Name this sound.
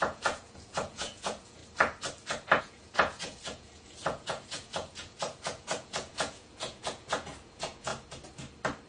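knife chopping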